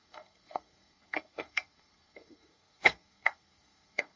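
Small metal clicks and taps from a GU multipoint lock case being reassembled, its metal cover plate and inner parts pressed and worked with fingers and a screwdriver. About ten sharp clicks at irregular spacing, the loudest a little after three seconds in.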